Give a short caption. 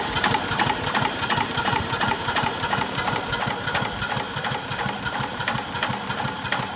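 A 3-inch scale Fowler R3 steam traction engine running at low speed on its new crankshaft, a fast, even clatter of exhaust beats and moving parts over a steady steam hiss from the chimney blower. The slow running is to free up the new crankshaft.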